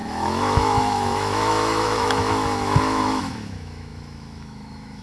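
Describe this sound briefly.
ATV engine revving in bursts.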